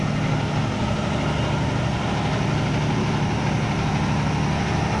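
Heavy diesel engine of a truck-mounted crane idling steadily, a low even hum.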